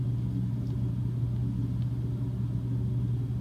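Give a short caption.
A steady low hum, constant throughout, with a few faint ticks and rustles of hands handling slimy toy parts and paper towels.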